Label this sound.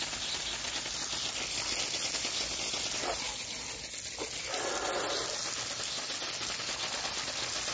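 water spray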